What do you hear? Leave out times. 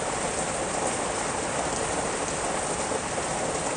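Steady rain falling through dense leafy trees: an even, unbroken hiss with a few sharper taps of single drops now and then.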